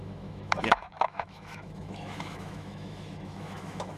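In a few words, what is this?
handling noise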